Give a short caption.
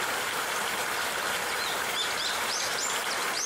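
Many small birds chirping and singing.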